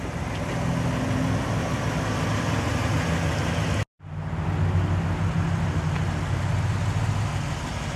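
A Lexus IS-F's 5-liter V8 idling steadily, a low even hum. The sound drops out for a moment about four seconds in.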